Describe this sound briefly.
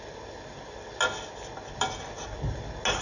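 Metal spoons clinking sharply against a china plate about a dozen times, over the faint steady bubbling of sugar syrup at a rolling boil.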